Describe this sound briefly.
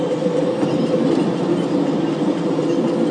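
Steady road and engine noise heard inside a moving car, a held hum with an even rush.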